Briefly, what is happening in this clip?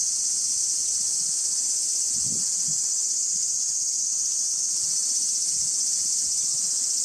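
Loud, steady chorus of insects, a dense high-pitched buzzing drone that does not let up, with faint low rumbles here and there underneath.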